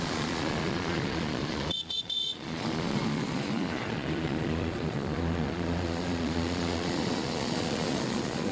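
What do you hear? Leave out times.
A convoy of large farm tractors drives past one after another, their diesel engines running loud and steady. Short horn toots sound a few times along the way.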